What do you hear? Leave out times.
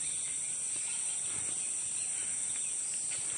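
Steady high-pitched drone of a forest insect chorus, unbroken throughout.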